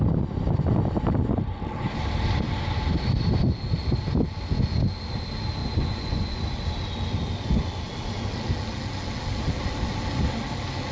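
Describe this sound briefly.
Wind rushing over an action camera's microphone on a road bike descending at about 30 mph, with tyre and road noise and frequent small knocks from bumps.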